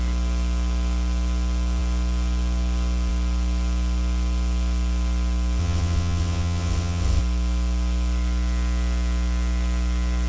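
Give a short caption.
Steady low electrical mains hum with faint hiss from the sound system, unchanging throughout.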